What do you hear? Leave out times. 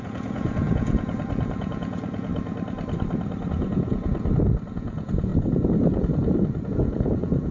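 Single-cylinder diesel engine of a two-wheel walking tractor running steadily with a fast chugging beat while it pulls a trailer loaded with rice sacks.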